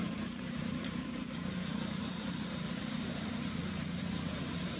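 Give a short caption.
Outdoor ambience: a steady low hum under a faint hiss.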